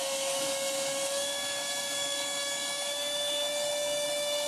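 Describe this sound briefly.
Electric motor and propeller of an RC flying wing running steadily on the bench with a 4S LiPo battery, drawing the battery down to break it in. One steady high whine that creeps slowly up in pitch.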